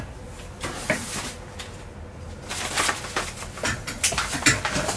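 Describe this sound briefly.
Paper files, boxes and folders handled on metal storeroom shelving: irregular knocks, clicks and paper rustling.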